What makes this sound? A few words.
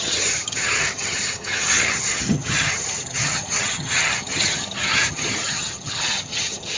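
scrub brush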